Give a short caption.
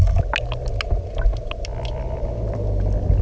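Underwater ambience through a camera housing, a steady low rumble and hiss.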